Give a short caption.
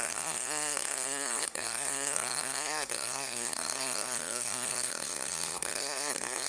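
MIG welding arc from an Everlast Cyclone 200e running solid wire at 19 volts and 340 inches per minute wire feed, laying an open-butt root pass on bevelled 3/8-inch steel plate.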